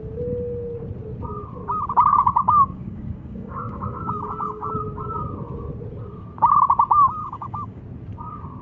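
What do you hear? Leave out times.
Zebra doves cooing.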